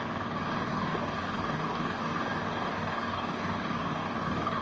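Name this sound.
engine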